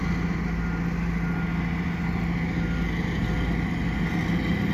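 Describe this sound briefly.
Heavy road-construction machinery running.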